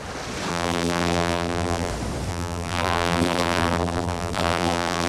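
Small waves breaking and washing up a sandy beach, the surf swelling and fading in three surges, the last near the end the loudest, over a low rumble of wind on the microphone.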